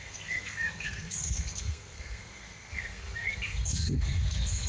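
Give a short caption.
Several birds singing and chirping in short, overlapping phrases, over an outdoor background. Intermittent low rumbles come and go.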